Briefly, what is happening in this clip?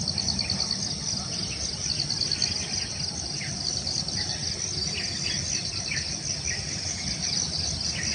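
A steady high chorus of insects trilling, with birds chirping in short bursts over it.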